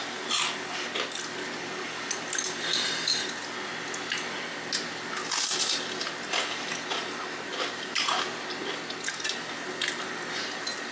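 Crunchy chewing of Flamin' Hot Cheeto-coated fried pickles: crisp bites and crunches in irregular clusters, with short pauses between them.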